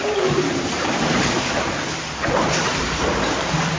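Steady rush and slosh of water in a flooded cave passage as a caver wades through it, growing louder about two and a half seconds in.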